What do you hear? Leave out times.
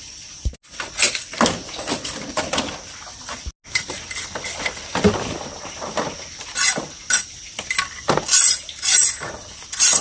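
Irregular light clicks, clinks and taps of objects being handled, coming in clusters with quieter gaps, over a faint steady high-pitched hiss.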